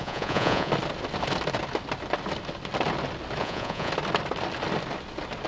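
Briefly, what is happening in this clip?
Heavy rain pouring down on a car during a thunderstorm.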